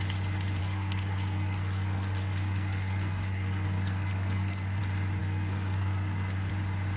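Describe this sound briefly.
Flake ice machine running, its Refcomp piston compressor and air-cooled condenser fans making a steady low hum.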